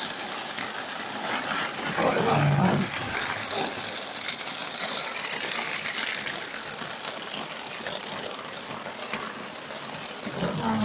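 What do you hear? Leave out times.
Heavy rain drumming on a car's roof and windshield, heard from inside the cabin as a steady hiss.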